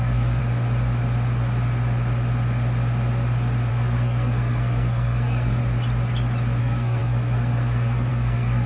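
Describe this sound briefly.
A steady low mechanical hum, like a running household appliance or fan.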